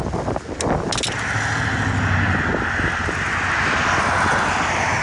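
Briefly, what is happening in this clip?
Strong wind blowing in a steady roar over open ground.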